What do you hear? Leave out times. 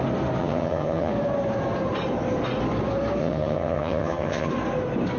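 Railroad tank cars rolling through a street grade crossing, their wheels clicking and clacking over the rails, with a steady tone that wavers slowly in pitch, typical of wheel-flange squeal.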